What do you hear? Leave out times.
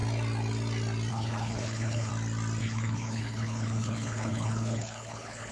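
New Holland tractor's diesel engine running hard at high, steady revs while pulling a train of loaded trolleys.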